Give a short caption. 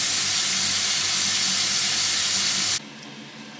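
A chef's knife chops through an onion onto a wooden cutting board, with several sharp knocks, five loud ones in quick succession.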